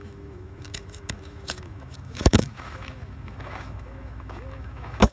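Camera handling noise over a quiet outdoor background: a few faint clicks, a sharp double knock about two seconds in, and another sharp knock near the end.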